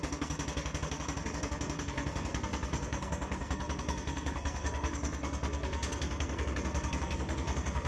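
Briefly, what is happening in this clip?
Miniature coal-fired steam traction engine running on the road under steam, its exhaust and motion giving a fast, even train of beats over a steady low hum.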